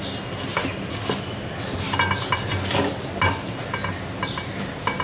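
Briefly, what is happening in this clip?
Flour being rubbed and mixed by hand in a glass bowl, with scattered light knocks and clinks against the glass.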